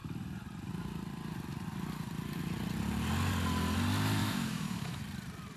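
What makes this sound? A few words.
motorcycle engine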